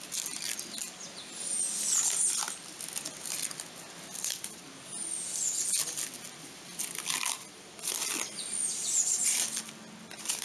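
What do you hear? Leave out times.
Plastic cling film being pulled off its roll and stretched around a pot and glass lid, in repeated crackling, rustling pulls with sharp clicks.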